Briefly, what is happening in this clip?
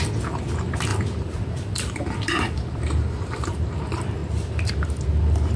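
Fork and knife clicking and scraping on a plate while spaghetti is chewed and slurped.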